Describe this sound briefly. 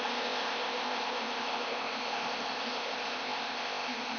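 A 10 kW resonant-lock induction heater running under load, heating a 4 lb iron billet in its water-cooled copper coil: a steady whirring hiss with a few held hum tones.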